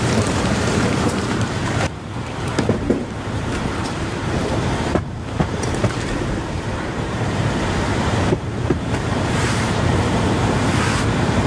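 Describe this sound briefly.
Propane roofing torch burning steadily as it heats torch-down modified bitumen membrane to weld the seams of two sheets together, dipping briefly a few times.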